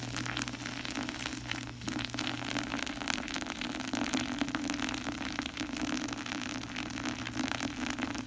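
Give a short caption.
Water heating in an enamel pot over a gas burner: a steady faint hiss.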